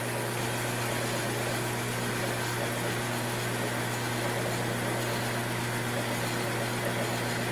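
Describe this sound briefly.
Mill-drill spindle running under power.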